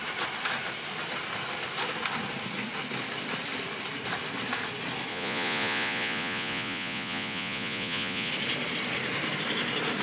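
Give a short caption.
Several battery-powered Plarail toy Shinkansen trains running at once on plastic track: a steady whirring rattle of small motors and wheels, with a few sharp clicks along the way.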